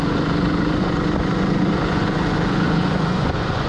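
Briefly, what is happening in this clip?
A 1951 Vincent Comet's 500 cc single-cylinder four-stroke engine running at road speed. The exhaust note is steady, its pitch shifting a few times, with wind noise on the microphone.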